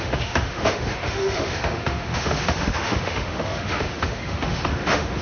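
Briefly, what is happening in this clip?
Freight train of steel coal wagons rolling past close by: a steady rumble of wheels on rail with irregular clanks and clicks from the wheels and couplings.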